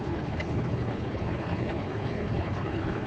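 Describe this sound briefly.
Steady road noise of a moving vehicle heard from inside the cabin: a constant low rumble of tyres and engine at road speed.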